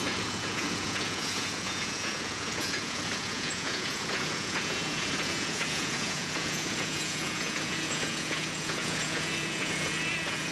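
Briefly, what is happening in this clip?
A train of freight cars and passenger coaches rolling past close by, its steel wheels running on the rails in a steady, loud rumble.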